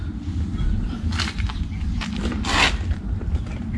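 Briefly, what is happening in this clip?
Bricklaying sounds: scattered short clicks and scrapes as hollow ceramic bricks are handled and set in mortar, over a low rumble.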